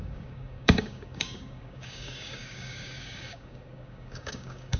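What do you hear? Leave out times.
Hasselblad XPAN II film camera being handled while loading film: a series of sharp clicks and snaps.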